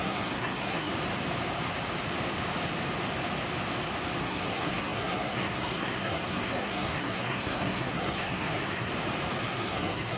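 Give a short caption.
Borehole drilling rig boring with compressed air: the compressor and engine run loud and steady, mixed with the rush of air blowing dust out of the hole.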